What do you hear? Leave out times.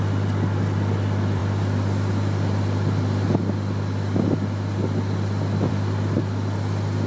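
Chevrolet Corvair's air-cooled flat-six engine running steadily at cruising speed, a constant low drone over wind and road noise.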